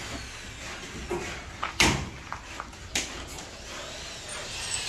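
A few sharp knocks and clatters of construction work, the loudest about two seconds in and another about a second later, over a low steady background rumble.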